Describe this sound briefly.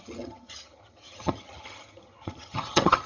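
Styrofoam packing blocks scraping and knocking against a plastic-wrapped mini sewing machine as it is pulled out of its box.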